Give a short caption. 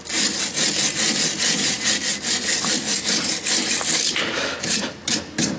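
Hand wire brush scrubbing rust off a truck's steering arm where the drag link taper seats, in rapid back-and-forth strokes.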